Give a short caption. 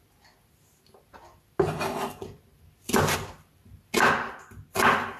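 Chef's knife chopping an onion on a plastic cutting board.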